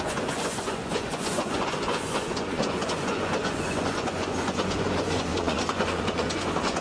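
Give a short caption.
Victorian Railways J class oil-burning steam locomotive J549 and its passenger carriages passing close by, the wheels clicking over the rail joints in a loud, dense rattle.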